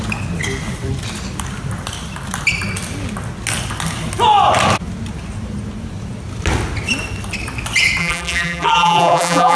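Table tennis ball knocked back and forth in a rally, each hit a short ringing ping off bat or table. A loud shout rings out about four and a half seconds in and again near the end.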